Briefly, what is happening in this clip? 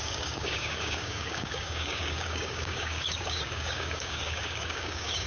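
Outdoor waterside ambience: a steady low rumble of wind on the microphone under a faint trickle of water, with occasional short high chirps and a few sharp clicks.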